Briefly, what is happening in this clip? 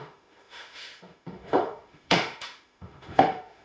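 Irregular clunks and knocks from a Central Machinery 18-inch metal bending brake being set on a wooden workbench and clamped down with bar clamps.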